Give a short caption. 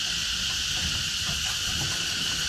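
A loud, steady, high-pitched chorus of insects droning without a break in the trees.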